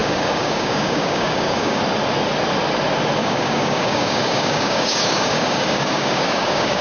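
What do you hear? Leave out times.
Steady rumble of a passenger train rolling slowly along the track, heard from inside the carriage.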